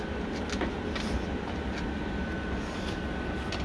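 A steady low mechanical rumble with a few light clicks, and a faint steady high-pitched tone that comes in about halfway.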